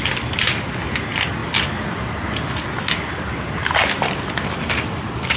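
Glass cartridge fuses clicking and rattling against a plastic compartment box as they are picked through, in about a dozen irregular sharp clicks.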